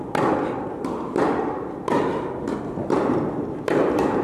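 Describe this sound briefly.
Tennis rally.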